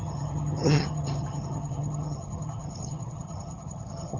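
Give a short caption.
Background insect chirping, a steady, rapidly pulsing high trill, over a low hum.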